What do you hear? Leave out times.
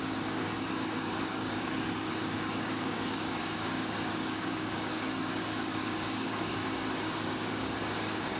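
Portable sawmill's engine running steadily under load as the saw head cuts through a log, throwing sawdust.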